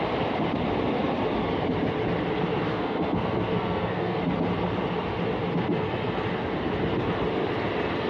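Indian passenger train running at speed, heard from inside a coach: a steady rumble with irregular clacks from the wheels over the rail joints.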